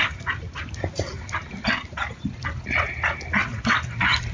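A dog yipping and whining excitedly in quick, short high cries, about three a second, with one longer whine about three seconds in.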